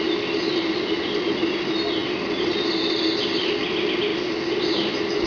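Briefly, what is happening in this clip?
Outdoor woodland ambience: a steady low hum under an even hiss.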